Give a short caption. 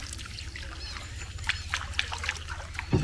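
Small splashes and trickling water as a fishing lure is twitched across the surface.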